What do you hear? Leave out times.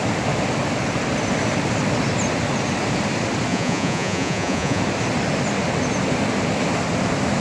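Fast mountain river rushing over rapids: a steady, even noise of churning white water.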